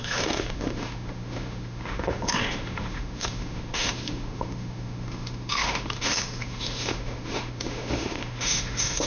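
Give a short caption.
Biting into and chewing peeled sugarcane close to the microphone: irregular crunches.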